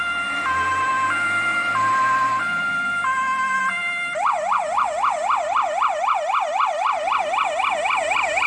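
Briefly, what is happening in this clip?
Jelcz 422 fire engine's siren moving off: a stepped two-tone hi-lo pattern.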